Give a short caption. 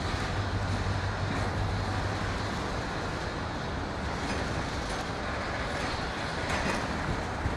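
Diesel locomotive D-3301's engine running as it approaches slowly along the tracks.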